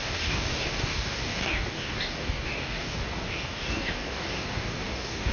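Outdoor ambience: steady background rumble and hiss with faint, short bird chirps scattered through it, and one soft click about one and a half seconds in.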